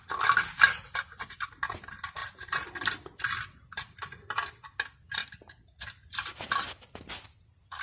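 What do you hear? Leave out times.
A cat eating flan from a small cup.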